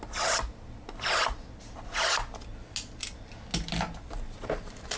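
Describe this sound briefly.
Cardboard hobby boxes sliding and rubbing against each other and the tabletop as a stacked set is handled.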